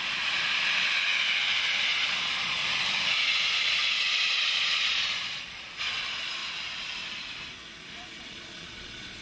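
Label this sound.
steam locomotive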